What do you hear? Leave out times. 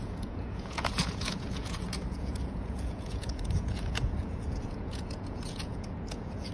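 Scattered light clicks and rattles of small plastic parts as a hand sorts through a plastic tub of phone repair parts, over a steady low background noise.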